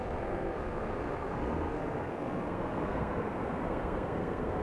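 A steady, low rushing noise, loud at first and fading steadily over several seconds.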